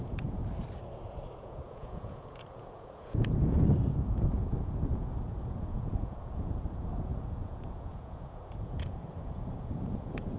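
Wind rumbling on the microphone, stronger from about three seconds in, with a few faint clicks.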